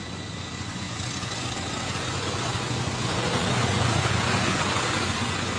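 Low engine rumble of something passing at a distance, growing louder to a peak about three and a half seconds in and then fading.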